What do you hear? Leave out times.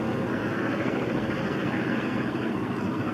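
Steady, distant running of diesel locomotives hauling a train away, slowly fading.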